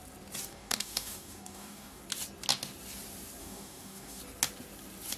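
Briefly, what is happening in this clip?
Elmer's cloud slime crackling and crinkling as a hand presses and stretches it, with irregular sharp little pops and crackles over a faint steady hum.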